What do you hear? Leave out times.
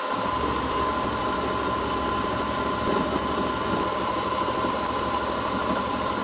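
Milling machine running with a steady whine, its spindle turning a countersink bit that chamfers the edges of V-blocks.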